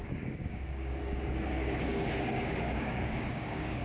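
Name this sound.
vehicle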